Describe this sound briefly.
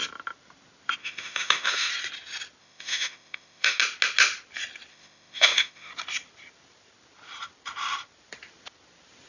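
Small plastic toy pieces and packaging being handled.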